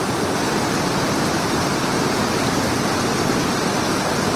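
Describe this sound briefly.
Creek water rushing over rocks in a stretch of rapids, a steady, unbroken rush.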